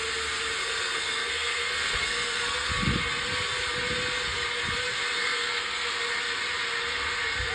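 Zipline trolley running along the steel cable: a steady whirring hiss with a constant hum, and a few low thumps about two and a half seconds in and near the end.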